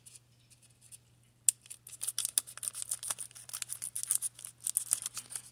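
A foil Pokémon booster pack crinkling and crackling in the hands as it is handled, starting sharply about one and a half seconds in after a near-quiet start.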